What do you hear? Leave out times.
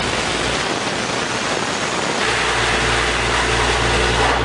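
Borewell drilling rig's engine running steadily.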